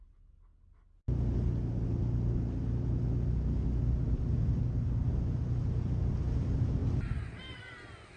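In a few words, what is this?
jet ski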